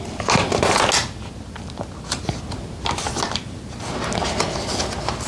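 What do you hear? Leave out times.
Paper rustling as a notebook's pages are turned and handled: several separate short, papery flips and brushes.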